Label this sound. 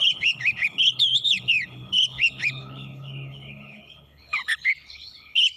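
magpie-robin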